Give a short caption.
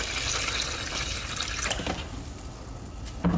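Liquid pouring into a plastic tub in two long, steady pours, vinegar and soapy water for de-yellowing plastic.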